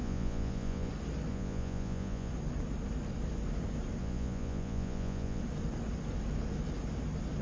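Heavy rain falling on a car's roof and windshield, heard from inside the stopped car as a steady wash of noise over a low, even rumble.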